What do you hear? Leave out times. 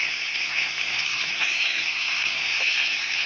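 Chopped raw onions sizzling in hot oil in a kadai, just added: a steady frying hiss speckled with fine crackles.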